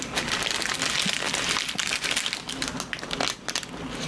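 Paper wrapper crinkling in the hands around a toast sandwich: a dense run of crackles that stops abruptly about three and a half seconds in.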